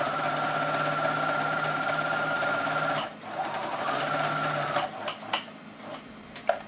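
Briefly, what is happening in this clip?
A small electric sewing machine stitching a seam through two layers of cotton fabric in five separate runs, each starting with a rise in pitch and stopping abruptly, with clicks and fabric handling between the runs.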